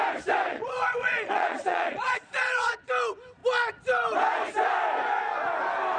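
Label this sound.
crowd chant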